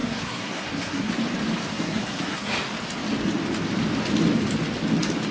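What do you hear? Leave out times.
Steady rain falling in a thunderstorm, with scattered drop ticks.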